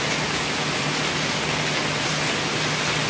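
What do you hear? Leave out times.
Steady rain falling on tree foliage, an even hiss.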